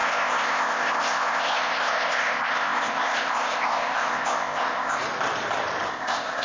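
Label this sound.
applause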